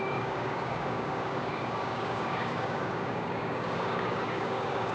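Cargo ferry's engines running with a steady drone as the ship passes close by, several steady hum tones over a low rumble.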